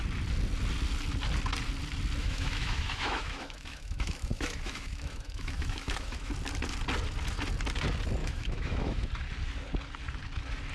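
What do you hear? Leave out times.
Mountain bike rolling over dry dirt singletrack: a steady low rumble of wind on the handlebar camera's microphone.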